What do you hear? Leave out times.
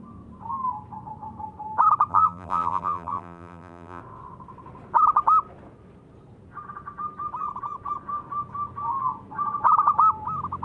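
Zebra dove (perkutut) singing.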